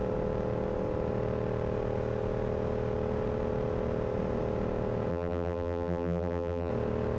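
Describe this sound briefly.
A road vehicle's engine running steadily under way.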